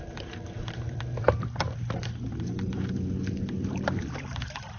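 Minn Kota electric trolling motor humming steadily. A higher whine rises in about two seconds in, holds, and winds down about two seconds later. Light clicks and knocks run through, with a short louder rush of noise near the end.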